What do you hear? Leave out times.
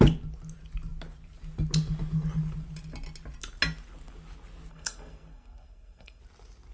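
Eating and drinking sounds.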